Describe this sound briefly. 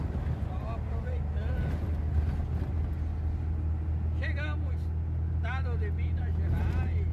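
Mercedes-Benz 1218 truck's diesel engine droning steadily, heard from inside the cab while cruising.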